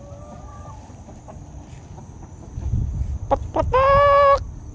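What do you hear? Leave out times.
Chickens clucking softly.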